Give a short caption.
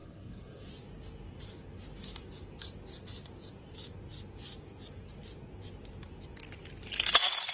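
Steady background hiss with light ticking.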